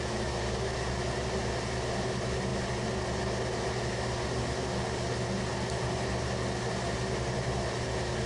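Steady low hum with an even hiss of constant background noise, unchanging throughout, with one faint tick about six seconds in.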